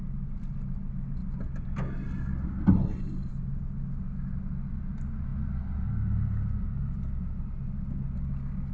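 Car engine idling, a steady low hum heard inside the cabin. A light knock comes about one and a half seconds in, and a sharper, louder knock a second later.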